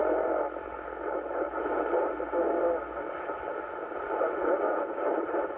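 Receiver speaker playing an 11-metre CB duplex repeater's FM output on 27.405 MHz: a hissy, narrow-band radio signal with a weak, garbled voice coming through the noise.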